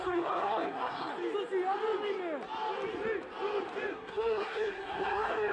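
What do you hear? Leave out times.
Fight crowd shouting and yelling encouragement, many voices overlapping, with 'allez' shouted.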